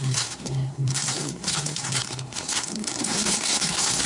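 Clear plastic packaging bag crinkling as it is handled and unwrapped from around a soldering iron stand, in irregular crackles.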